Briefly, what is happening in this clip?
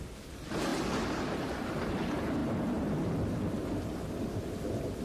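Tornado storm.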